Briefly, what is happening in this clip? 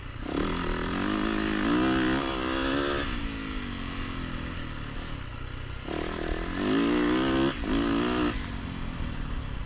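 Dirt bike engine revving up and easing off over and over as it is ridden.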